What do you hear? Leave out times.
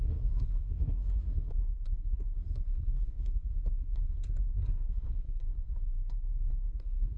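Car driving on snow-covered roads: a steady low rumble of engine and tyres.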